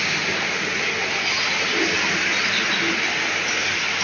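Light rain falling steadily, an even hiss.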